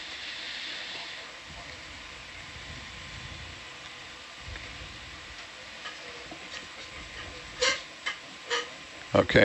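Steady low background hiss, with a brief louder swell of hiss in the first second or so and a few short clicks around eight seconds in; a man's voice starts near the end.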